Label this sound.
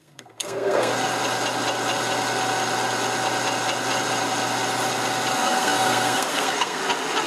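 lathe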